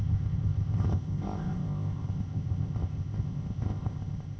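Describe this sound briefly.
The V-twin of a Kawasaki Vulcan 1700 Classic LT idles through aftermarket exhaust pipes.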